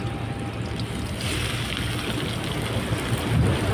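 Small fish sizzling as they are dropped into hot oil in a pot over a wood fire; the sizzle swells about one and a half seconds in, with a low thump near the end.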